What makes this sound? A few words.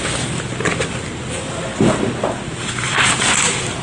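paper handling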